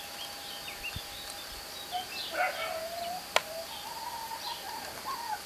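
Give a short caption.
Chickens clucking and calling at intervals in a farmyard, with short high chirps scattered between the calls.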